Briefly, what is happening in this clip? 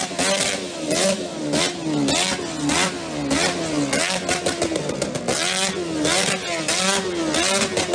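Motorcycle engine revved hard over and over while standing still.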